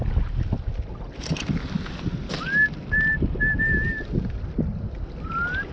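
A person whistling a slow tune in two short phrases of held and gliding notes, the second phrase lower. Underneath, wind rumbles on the microphone and footsteps crunch now and then on gravel and broken glass.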